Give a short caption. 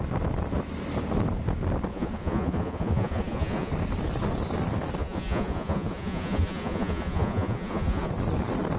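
Wind buffeting the microphone on a moving motorcycle, with the bike's engine and road noise running steadily underneath.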